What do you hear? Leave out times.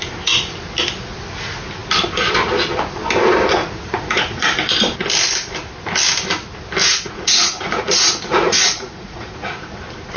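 A screwdriver and small metal and plastic parts handled on a wooden board while a switch is screwed onto a small wooden stand: scattered clicks, taps and short scrapes.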